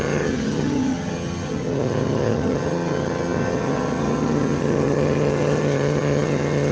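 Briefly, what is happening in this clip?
Two-cylinder engine of an offroad shifter kart buggy running under load, heard from on board.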